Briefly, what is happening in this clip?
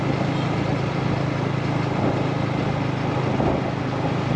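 Yamaha MT-15's single-cylinder engine running at a steady cruise, heard from the rider's position with road and wind noise.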